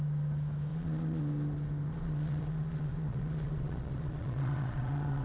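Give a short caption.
BMW E36 race car's engine running hard, heard from inside the stripped, roll-caged cabin.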